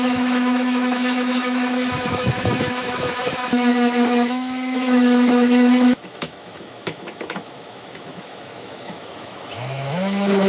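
Electric power tool motor running with a steady whine, wavering for a moment partway through. It switches off about six seconds in, a few light knocks follow, then the motor starts again near the end, rising in pitch as it spins up.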